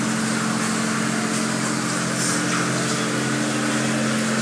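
Automatic tunnel car wash running: a steady machinery hum under a constant hiss of water spray, with a few faint ticks.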